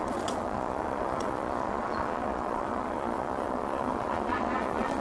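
Great cormorants calling at a crowded tree roost: a steady din of croaking, with a few louder calls near the end.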